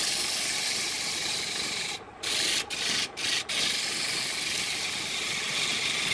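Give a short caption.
Turning tool cutting into a wooden blank spinning on a wood lathe: a steady scraping hiss of shavings tearing off. It is broken by many brief drop-outs, in quick runs now and then.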